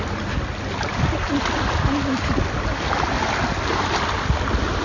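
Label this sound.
waves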